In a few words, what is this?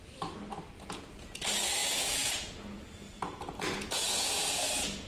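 drill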